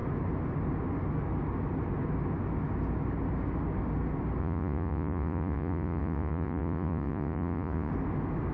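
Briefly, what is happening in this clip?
Steady cabin noise inside an Airbus A321neo in flight: an even, unchanging drone of the engines and rushing air.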